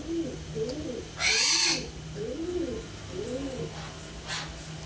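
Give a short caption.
Harsh, loud squawks from caged parrots.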